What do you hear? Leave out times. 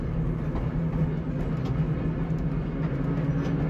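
Heritage electric trolley car running along the track, heard from inside the car: a steady low hum from the motors and gearing, with wheels clicking over the rail joints.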